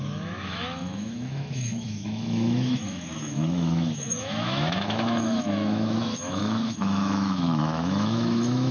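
Off-road race vehicle's engine revving hard, easing off and revving again, over and over, as it works through a muddy course.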